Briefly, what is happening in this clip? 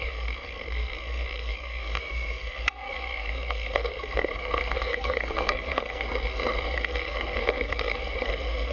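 Mountain bike riding over a dirt singletrack, heard from a handlebar-mounted GoPro: steady wind rush and low rumble with scattered clicks and knocks from the trail.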